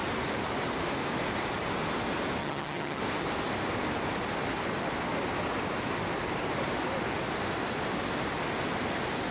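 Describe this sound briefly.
Steady rush of a fast-flowing creek tumbling over rocks.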